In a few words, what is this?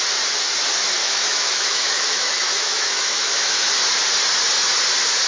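steam locomotive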